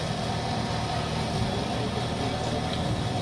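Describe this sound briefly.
Steady low outdoor background rumble.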